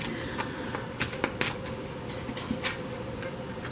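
Tarot cards being handled: a card drawn from the deck and laid onto the spread, heard as a handful of faint, short clicks and card-on-card slides.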